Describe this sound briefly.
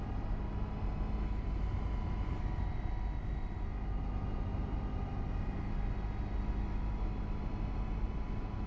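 Honda ST1100's V4 engine running under way at low speed, its pitch drifting gently up and down with the throttle, over heavy wind rush.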